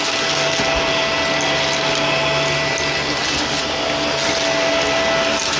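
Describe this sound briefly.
Upright vacuum cleaner running steadily over carpet, its motor hum under a rushing airflow hiss.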